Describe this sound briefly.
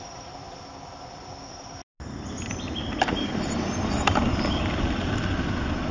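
Steady outdoor ambience at a forest stream pool: a low hum and hiss with faint steady high tones, a few soft clicks and a couple of faint high chirps.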